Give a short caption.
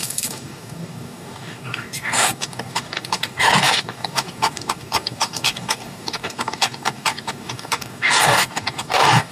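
A person eating.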